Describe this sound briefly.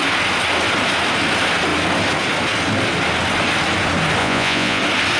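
High-reach demolition excavator working: its engine and hydraulics run loudly while the crusher on the boom breaks up concrete and steel and rubble pours down, making a continuous dense clatter.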